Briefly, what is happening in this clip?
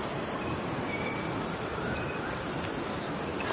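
Insects calling.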